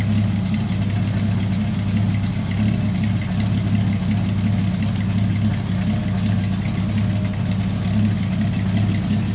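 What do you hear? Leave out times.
Old Ford pickup truck's engine idling steadily at the tailpipe, warming up just after a cold start.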